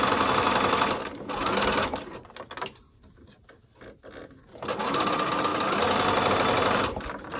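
Bernina sewing machine running a straight stitch through the fabric in starts and stops. It sews for about a second and a half, gives a short burst, pauses for about two seconds, sews again for about two seconds, stops, and starts once more near the end.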